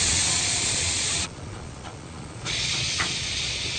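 Steam locomotive blowing off steam: a loud hiss lasting about a second and a half that cuts off suddenly, then after a short gap a second, quieter hiss starts up.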